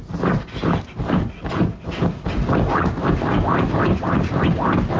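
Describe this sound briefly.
Wolfdog digging at a soft blanket on a bed, its front paws scratching the fabric in quick, rhythmic strokes while it pants.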